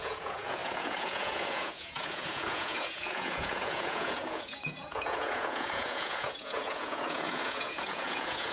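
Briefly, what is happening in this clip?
Many glass bottles clinking and broken glass crunching and scraping as spilled bottles and plastic bottle crates are picked up and moved, in busy stretches broken by a few short lulls.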